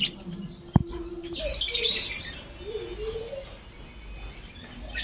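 Budgerigars chirping in scattered short calls, thickest about one and a half seconds in. A single sharp click sounds about a second in.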